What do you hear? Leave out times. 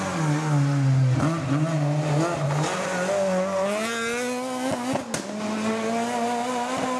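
Rally cars at racing speed one after another, engines revving up and dropping back through gear changes again and again, the sound breaking off abruptly a few times between cars.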